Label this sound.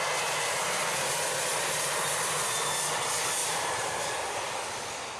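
jet airliner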